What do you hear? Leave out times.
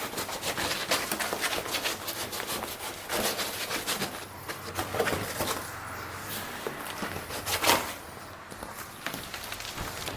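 Large corrugated cardboard box being torn and pulled open: irregular ripping, rustling and crackling of cardboard flaps.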